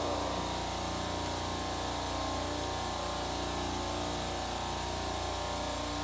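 Refrigeration compressor rack running, a steady machine hum that does not change.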